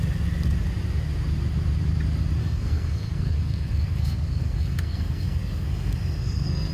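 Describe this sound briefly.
Outdoor ambience: a steady low rumble under insects chirping high and thin.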